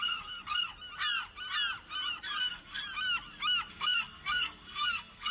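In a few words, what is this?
bird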